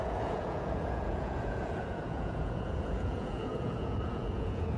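R160 New York subway train on the L line running into the station and slowing: steady wheel and track rumble with a faint whine that falls in pitch.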